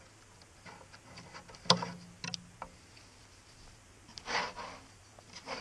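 Wooden pallet fence panels being handled and shifted by hand: one sharp wooden knock about one and a half seconds in, a few light clicks, then two short scrapes of wood rubbing on wood.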